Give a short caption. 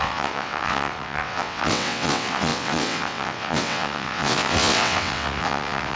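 Aerial fireworks shells bursting in quick succession.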